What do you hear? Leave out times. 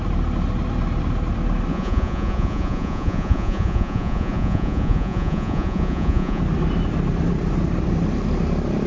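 Mitsubishi Fuso truck's diesel engine running steadily while its hydraulic jack legs lift the truck's front end.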